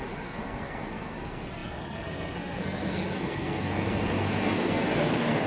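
Road traffic noise with a heavy vehicle's engine growing louder about one and a half seconds in, joined by a thin high whine.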